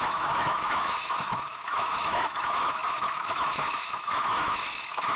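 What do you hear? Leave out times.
Strong wind blowing across the camera microphone: a steady, loud rush with brief dips.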